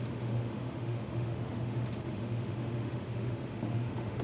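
A steady low hum, with a few faint light ticks of a small flat screwdriver against the metal engine cover as it is worked around the shaft seal ring, and a sharper knock near the end.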